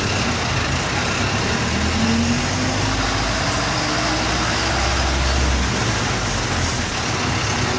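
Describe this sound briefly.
Bus engine running while the bus drives.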